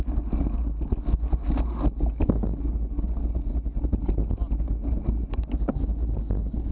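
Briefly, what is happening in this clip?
Wind rumbling on an action camera's microphone during a mountain bike ride over a dirt and grass trail, with tyre noise and frequent rattles and knocks from the bike over bumps.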